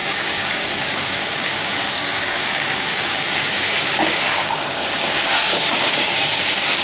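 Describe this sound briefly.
Goat mutton pieces sizzling steadily as they are dry-fried in spiced masala in a nonstick wok, with no water added.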